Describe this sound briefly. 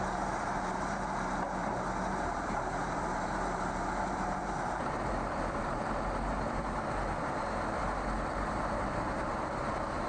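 Case IH Quadtrac tracked tractors' diesel engines running steadily.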